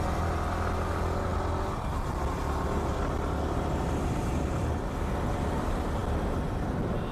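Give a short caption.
Sport motorcycle engine running under way with wind rush on the microphone, its pitch rising and falling as the bike accelerates past a car.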